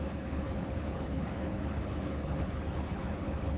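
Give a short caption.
Porcelain clinking.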